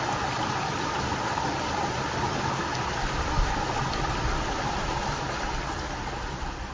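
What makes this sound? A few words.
creek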